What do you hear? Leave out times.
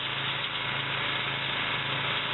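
Dosko compact commercial wood chipper running steadily as leafy branches are fed into it.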